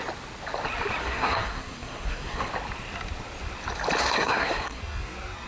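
A hooked fish splashing and thrashing at the water surface, with one loud splash about four seconds in and softer water sounds before it.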